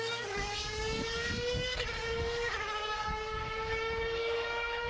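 Force India Formula One car's Mercedes 2.4-litre V8 accelerating hard at high revs. The high engine note climbs steadily and dips back twice at quick upshifts, about half a second in and again just under three seconds in.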